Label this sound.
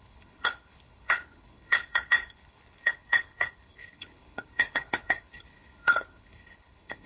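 fingernail tapping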